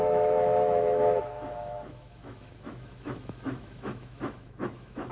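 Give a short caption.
Steam locomotive whistle blowing one long chord-like blast.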